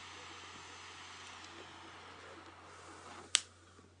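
Butane lighter's gas flame hissing steadily while lighting a cigar, fading out after about three seconds, then a single sharp click of the lighter.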